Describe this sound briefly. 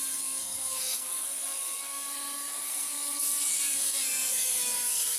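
Electric hand planer shaving wood in a series of long passes. Its motor note dips and recovers as the blades bite, over a hiss of cutting that rises and falls with each pass.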